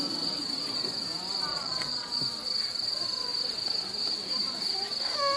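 Insects chirring in one steady, high-pitched trill.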